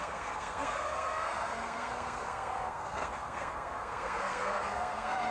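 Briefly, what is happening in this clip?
Quadcopter's motors and propellers whining in flight, the pitch wavering up and down as the throttle changes through flips.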